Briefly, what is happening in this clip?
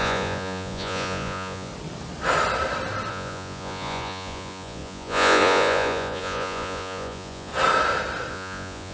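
Two people taking deep breaths in and out through the open mouth, one after the other.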